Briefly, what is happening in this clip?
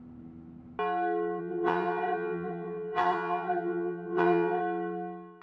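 An acoustic guitar's last chord dies away.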